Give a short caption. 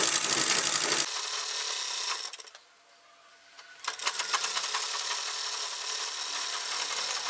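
Sewing machine stitching fabric in two runs.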